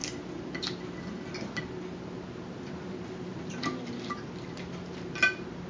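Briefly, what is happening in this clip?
Snow crab leg shells cracked and picked apart by hand: scattered sharp cracks and clicks of shell.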